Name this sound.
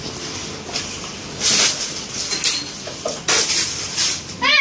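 cat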